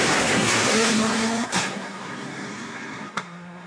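Race car engine at high revs passing close by, loudest in the first second and a half and then fading as it pulls away. Two sharp cracks come about a second and a half apart.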